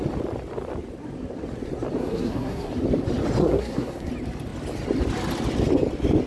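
Wind buffeting the microphone as the tub of a Tornado spinning fair ride whirls around, a steady low rumble of rushing air with louder gusts about halfway through and again near the end.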